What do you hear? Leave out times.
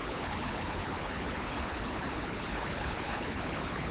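Fast-flowing floodwater from heavy rain rushing past in a steady, loud, unbroken rush of water.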